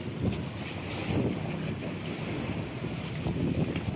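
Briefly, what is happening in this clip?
Wind buffeting the microphone, a rough, steady rushing, with the wash of the sea around a fishing boat.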